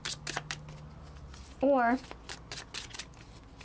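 A deck of oracle cards being shuffled by hand: a run of quick, papery clicks, densest at first and then thinning out.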